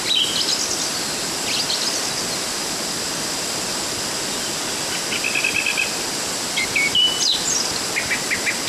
Birds in the hedges. - Penketh
Birds twittering in the hedges and trees that line the farmers path.